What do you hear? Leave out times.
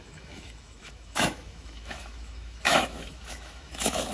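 Small hand trowel scraping and scooping through a damp, gritty sandy heap against a concrete wall, in about six short strokes.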